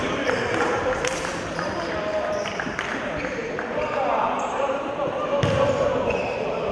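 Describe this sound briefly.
Indistinct voices mixed with repeated short knocks and clatter, echoing in a large room.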